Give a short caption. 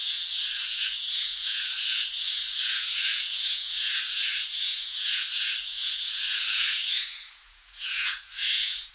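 Hand kneading and rubbing oiled skin on the back of the neck.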